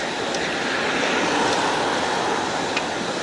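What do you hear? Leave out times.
Street traffic heard from a moving bicycle.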